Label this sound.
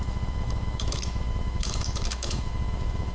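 keyboard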